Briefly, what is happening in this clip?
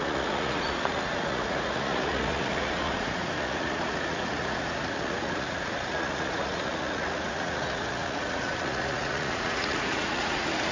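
Heavy truck with a multi-axle low-loader trailer driving slowly past: steady engine and tyre noise from the many rolling wheels.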